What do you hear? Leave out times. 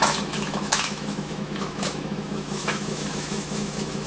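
Crinkling and crackling of a Jiffy corn muffin mix box and its inner paper pouch being torn open and handled, in irregular bursts, over a steady low hum.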